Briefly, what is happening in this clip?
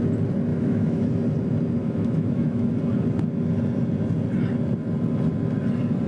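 Boeing 737-700's CFM56 jet engines heard from inside the cabin over the wing.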